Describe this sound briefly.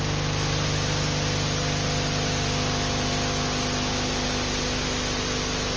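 Steady electrical hum with a constant hiss over it, recording noise with no sound from the filmed scene.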